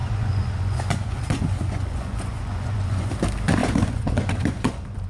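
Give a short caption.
Padded LARP swords striking each other in sparring.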